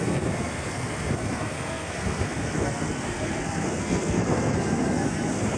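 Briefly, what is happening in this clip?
Steady rush of floodwater pouring over a dam spillway and churning below it.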